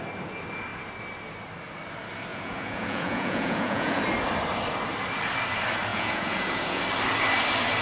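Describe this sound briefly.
Airbus A321 jet engines on approach and landing.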